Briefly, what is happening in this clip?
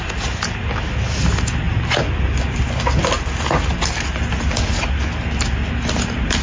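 Trading cards being handled and slid against one another, faint, with a few sharp flicks or taps spread out.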